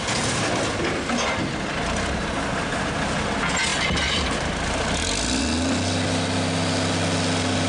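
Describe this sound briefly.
1982 American LaFrance CTC garbage truck's diesel engine running steadily.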